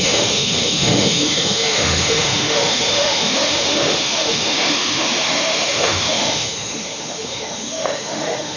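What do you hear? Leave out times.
Automatic toilet-paper converting line running: a steady high-pitched whine holds at one pitch.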